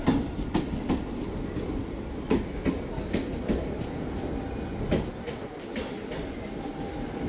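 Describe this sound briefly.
Train running through a station, its wheels clattering over the rail joints in a long, uneven run of clicks over a steady rumble.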